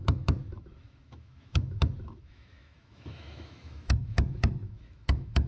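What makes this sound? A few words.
hammer and chisel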